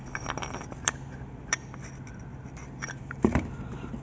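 Light clicks and scrapes of plastic actuator gears being handled against the metal housing of a VGT turbo actuator, a few scattered taps with a short cluster of knocks near the end.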